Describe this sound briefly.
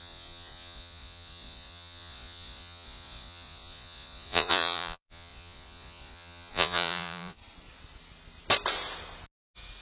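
Four shots from a PCP air rifle, each a sharp crack with a short trailing ring.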